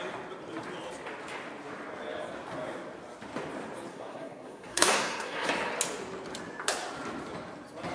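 Foosball table in play: ball and rod knocks, with a loud sharp strike about four and a half seconds in and several more sharp clacks over the next two seconds, against background voices in a large hall.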